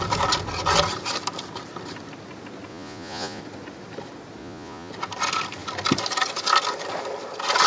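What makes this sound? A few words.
running wheel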